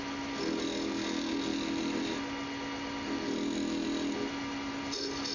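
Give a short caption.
Wood lathe running with a gouge cutting the spinning wood as the cap of a mushroom-shaped magnet is roughed to shape.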